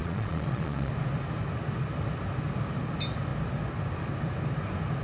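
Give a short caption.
Steady hiss and hum of a teppanyaki griddle station: lobster halves sizzling on the hot steel plate under a running extractor hood.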